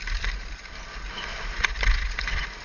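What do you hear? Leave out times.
Mountain bike rolling down a rocky dirt trail: tyres running over loose stones, with the bike rattling and a steady low rumble. Sharp knocks come from rocks and bumps several times.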